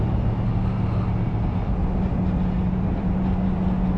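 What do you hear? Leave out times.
Motorcycle engine running at a steady road speed under steady wind and road noise, its pitch drifting gently up and down with the throttle.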